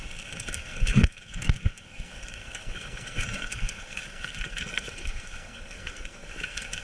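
Mountain bike rolling fast down a dirt singletrack: tyres on dirt and leaves and the bike rattling over the bumps, with two sharp knocks about a second and a half and one and a half seconds in.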